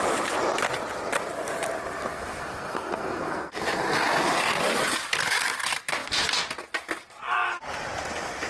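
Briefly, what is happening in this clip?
Skateboard wheels rolling on rough pavement and concrete, a steady gritty rumble, with a few sharp clacks of the board's tail and trucks striking the ground.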